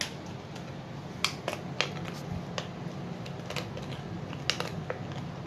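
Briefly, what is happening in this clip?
A puppy playing on a tiled floor.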